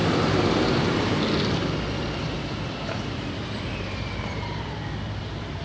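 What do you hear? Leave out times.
Diesel multiple unit's engines running as the train pulls away.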